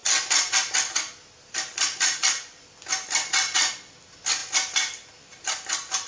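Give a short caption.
Lemon rubbed against a metal box grater to take off its zest: about nine bursts of quick rasping strokes with short pauses between them.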